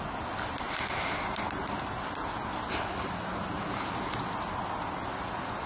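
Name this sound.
bird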